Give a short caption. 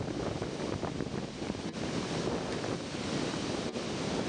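River water rushing over a weir in high flow from a dam release, a steady loud rush of whitewater.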